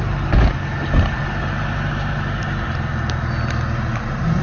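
Mazda RX-8's rotary engine idling steadily, with a car door slammed shut about half a second in and a smaller knock just after. The engine starts to rev up right at the end.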